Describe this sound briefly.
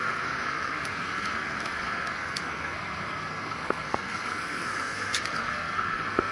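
Steady rush of fast river water churning below a dam, with a few faint clicks.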